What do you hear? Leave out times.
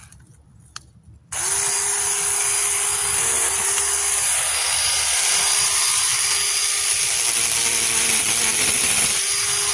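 Battery-powered mini chainsaw running with a steady whine in a series of bursts as it cuts through thin shrub stems, its chain left untightened.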